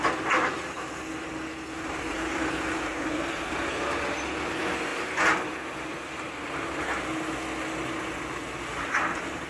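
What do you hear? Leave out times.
Hydraulic excavator's diesel engine running steadily under load while it digs earth and loads a dump truck.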